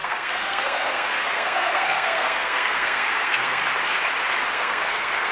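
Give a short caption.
Audience applauding a concert.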